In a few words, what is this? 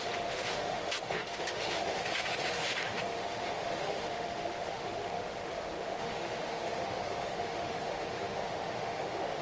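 paper packaging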